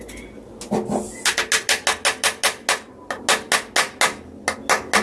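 A rapid run of sharp taps or knocks, about six a second, in three runs broken by brief pauses, with a softer knock just before.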